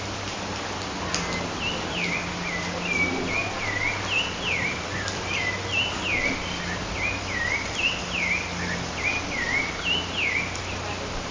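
Steady rain falling, with a bird calling a long series of short chirps, each a quick falling note, about two a second, starting about a second in and stopping near the end.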